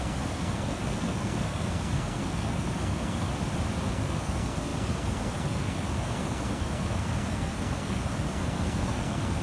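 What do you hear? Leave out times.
Steady rushing of a rain-swollen river pouring over a low weir: floodwater tumbling and foaming after heavy rainfall.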